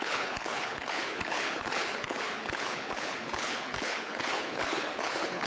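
Concert-hall audience applauding, the clapping fallen into a steady rhythmic unison at about two to three claps a second.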